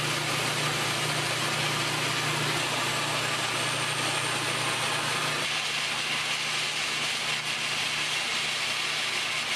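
Williames ST1500 rotary drum seeding line running steadily, a constant machine hum under an even hiss as trays move through the seeder. The sound shifts slightly about six seconds in.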